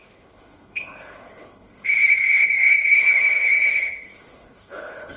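Workout interval timer counting down: two short beeps a second apart, then one long, steady beep of about two seconds at the same pitch, marking the end of the interval.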